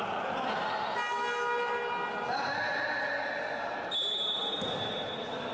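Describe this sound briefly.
Indoor basketball game: a ball bouncing on the court amid voices of players and spectators echoing in the hall.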